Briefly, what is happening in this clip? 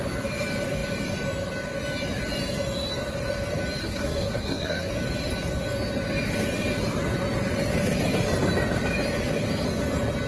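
Freight train of empty flatcars rolling past steadily.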